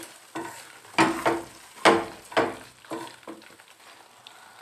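Wooden spatula stirring thick, sizzling masala gravy in a kadai, about seven short scraping strokes roughly two a second, fading out about three and a half seconds in to a faint sizzle.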